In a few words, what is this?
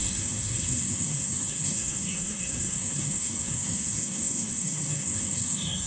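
insects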